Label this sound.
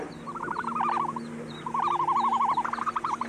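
animal call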